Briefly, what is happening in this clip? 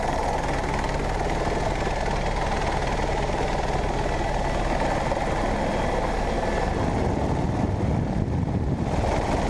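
AS350 helicopter's turbine and rotor running steadily, mixed with heavy wind rushing past the open door.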